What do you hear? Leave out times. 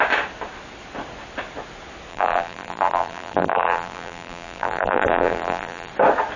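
Irregular knocks, scuffs and rustles of a person moving about on a plywood floor panel and handling a mesh office chair, with a few sharp clicks among them.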